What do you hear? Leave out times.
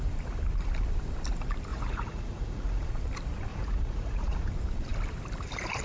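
Small ocean waves breaking and washing up a beach: a low rumble that swells and fades, with scattered splashes.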